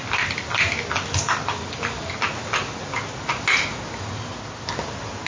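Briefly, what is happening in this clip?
Staffordshire Bull Terrier chewing a dried pig's ear: irregular crunching and clicking bites, sometimes several close together, with short quiet gaps between bouts.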